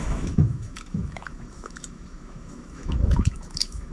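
Handling noise as a fish is held and moved by hand: low bumps and rustling with a few faint clicks, loudest about three seconds in.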